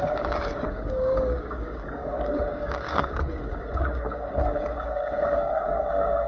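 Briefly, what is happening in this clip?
Blaze racing dinghy planing in strong gusty wind: a steady loud rush of water and spray along the hull, with a wavering hum underneath and a few sharper splashes as spray hits the boat.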